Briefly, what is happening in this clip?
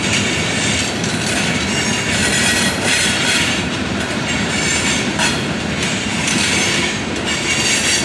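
Freight cars of a long mixed freight train rolling past: a steady rumble of steel wheels on rail, with clicks over the rail joints and repeated short bursts of high wheel squeal.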